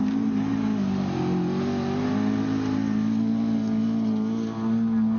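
Rally car, a Ford Escort Mk2, driven hard on a gravel stage. The engine note wavers briefly near the start, then is held at high revs and creeps upward as the car passes close by, falling near the end as it moves away.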